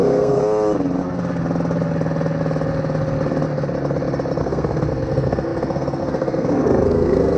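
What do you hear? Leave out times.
A small four-stroke dirt bike engine, a 1987 Honda XR100, running under way with wind noise.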